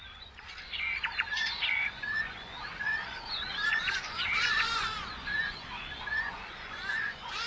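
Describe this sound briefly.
A leopard mating call.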